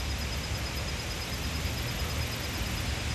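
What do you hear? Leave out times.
Wind blowing over a pond: a steady rushing noise with a fluctuating low rumble.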